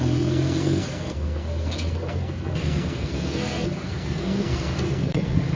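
Road traffic: motor vehicle engines running and revving, with the engine sound swelling and fading.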